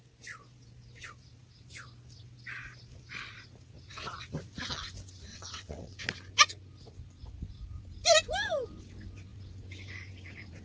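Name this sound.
animal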